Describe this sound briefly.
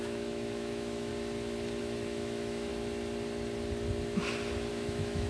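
A steady machine hum made of several even tones.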